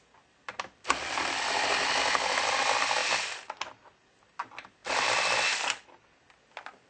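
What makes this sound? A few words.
electric screwdriver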